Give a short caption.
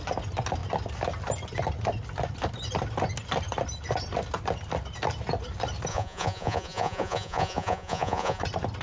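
A pair of carriage horses' hooves clip-clopping on a paved trail in a steady, even rhythm.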